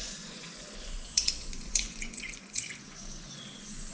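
Handheld citrus press squeezing a lime over a glass: juice drips and trickles into the glass. A run of small sharp clicks and squishes comes about a second in and lasts a second or so.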